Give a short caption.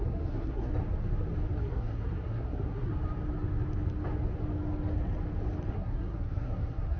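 Steady low rumble of city background noise, with a steady hum running through it that drops out briefly a few times.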